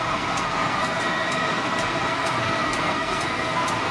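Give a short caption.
Helicopter in steady cruise, heard from inside the cabin: a constant engine and rotor din with several unchanging high whining tones on top.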